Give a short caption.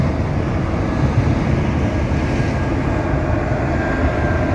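Jet airliner on approach to land, heard as a steady distant engine rumble with a faint, steady whine.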